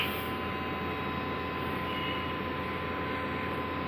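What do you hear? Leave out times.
Sany SR235C rotary drilling rig running steadily.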